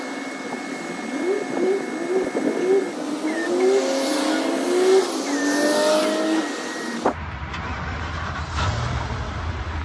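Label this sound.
truck engine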